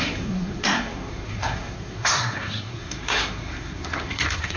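Footsteps scuffing and crunching on a hard corridor floor, a single step about once a second, over a faint low hum.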